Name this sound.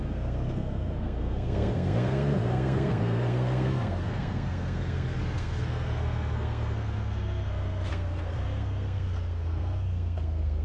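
UTV engine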